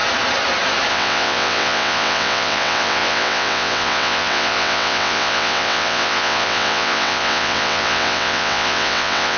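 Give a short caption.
Heavy rain pouring on trees and foliage.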